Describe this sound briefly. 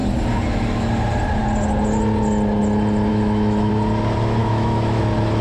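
Austin-Healey 3000's straight-six racing engine heard from inside the cabin, pulling hard through the gears.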